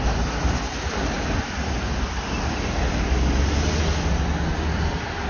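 Road traffic on a city street: cars and buses driving through an intersection, a steady low engine and tyre rumble with no single standout event.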